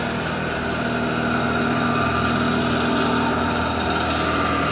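A motor vehicle engine idling steadily: a low, even hum with a faint steady whine above it.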